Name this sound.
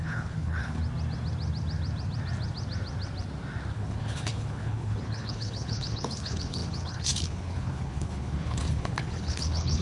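bird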